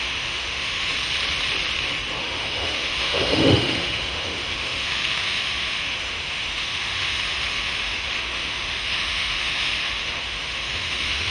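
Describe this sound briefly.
Rows of jets on an interactive pavement fountain spraying and splashing onto wet paving.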